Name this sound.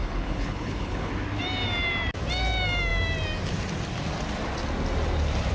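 cat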